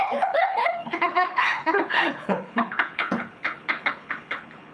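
A man and a young boy laughing together, a long run of quick repeated ha-ha beats that tails off near the end.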